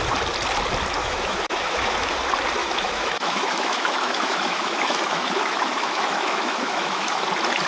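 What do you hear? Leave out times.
Shallow rocky stream running over stones, a steady rushing and rippling of water.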